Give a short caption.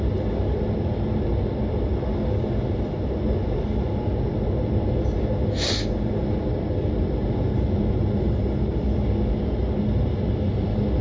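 NMBS/SNCB Classic (AM Classique) electric multiple unit running on the rails.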